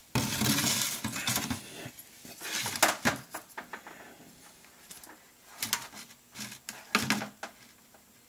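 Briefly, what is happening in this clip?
Hands working on a refrigerator water inlet valve and its plastic fittings: irregular clicks, knocks and rattles of plastic and metal parts, some sharper knocks standing out among the quieter handling noise.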